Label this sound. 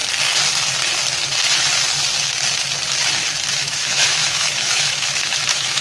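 frying rice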